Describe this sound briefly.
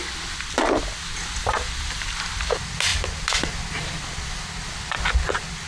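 Large mud crab shells being cracked and pulled apart by hand on a wooden board: a long run of sharp, separate cracks and snaps.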